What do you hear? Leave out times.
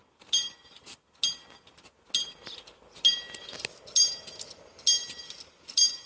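Railway level-crossing warning bell ringing.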